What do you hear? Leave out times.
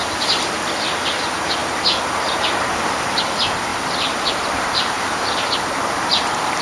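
Small birds chirping in the distance, short scattered high chirps over a faint steady outdoor hiss.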